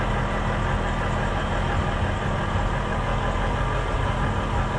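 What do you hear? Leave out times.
Heavy truck's diesel engine running steadily as the truck drives along, with road noise.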